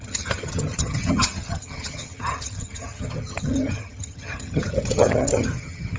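Two dogs at rough play: scuffling and footfalls on dry ground with irregular clicks and knocks, and a few short dog vocal sounds.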